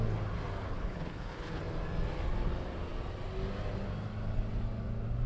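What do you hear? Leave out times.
Tata Safari Storme's diesel engine revving under heavy throttle as the SUV powers up a soft sand dune, its pitch rising and falling with the throttle.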